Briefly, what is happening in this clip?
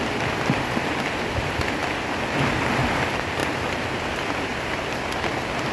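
Steady rain falling, an even hiss with scattered light ticks of drops.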